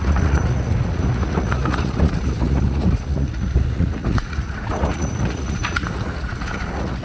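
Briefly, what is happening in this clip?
Mountain bike riding down a rough dirt trail: a steady rumble of the tyres on the ground, with a constant rattle of short knocks and clatters from the bike over the bumps.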